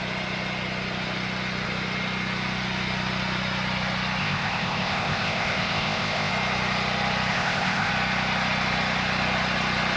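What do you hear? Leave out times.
A Harbor Freight portable generator with a tri-fuel conversion, running steadily on natural gas fed by hose from the house's gas line.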